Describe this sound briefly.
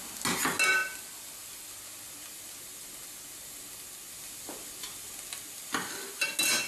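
Risotto rice simmering in broth in a stainless steel pan, a faint steady hiss, as it is ladled and stirred.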